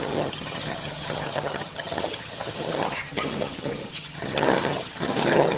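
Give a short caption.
Drying unhulled rice grain being pushed and turned with a long-handled rake.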